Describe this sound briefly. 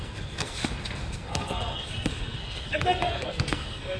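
Basketball bouncing on a hard outdoor court: scattered sharp bounces.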